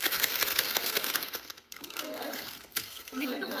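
Plastic candy bags crinkling as they are cut open and emptied into a plastic tub, a busy rustle in the first half, then girls talking and laughing over it.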